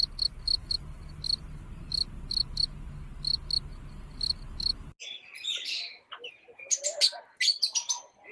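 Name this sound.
cricket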